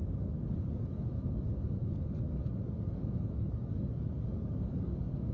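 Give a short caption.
Cabin noise of an Embraer 190 on its takeoff roll: the turbofan engines at high thrust and a heavy rumble from the wheels on the runway.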